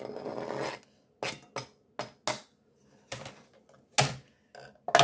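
A kitchen knife scrapes chopped pork off a plastic cutting board into a ceramic bowl for about a second, followed by about eight sharp, irregular clacks of knife, board and bowl knocking together.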